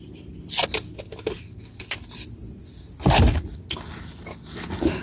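Handling noises from a plastic juice bottle being capped and put away: a few light clicks and rustles, then one heavier thump a little after three seconds in.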